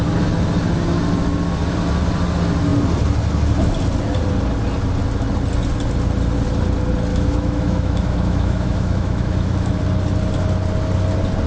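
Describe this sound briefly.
Interior of an Ikarus-bodied DAF single-deck bus on the move: the diesel engine runs loudly under road noise.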